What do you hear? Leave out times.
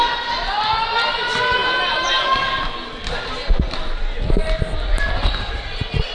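A basketball dribbled on a gym floor.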